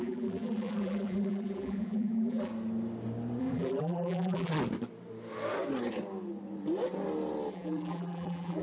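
Ferrari 430 Scuderia's V8 revving and accelerating hard, its pitch climbing and dropping again and again, with several sharp cracks along the way.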